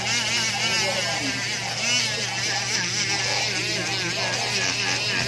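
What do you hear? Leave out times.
Small handheld rotary tool spinning a felt buffing wheel against a carbon fiber cover, a steady electric motor buzz.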